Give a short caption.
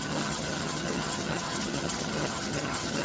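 Flux-core wire welder laying a continuous bead: the arc crackles and sizzles steadily while spatter flies.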